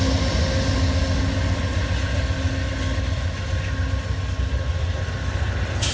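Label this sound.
passenger train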